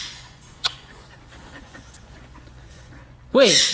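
A kiss on the cheek right at the start, a short breathy smack that fades quickly. A single sharp click follows just under a second in, then quiet room tone with a steady low hum.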